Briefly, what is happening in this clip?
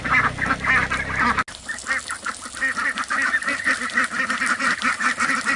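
A large flock of domestic fowl calling nonstop, many calls overlapping.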